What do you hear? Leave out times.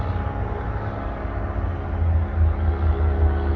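Paramotor (powered paraglider) engine and propeller droning overhead as a steady, many-toned hum.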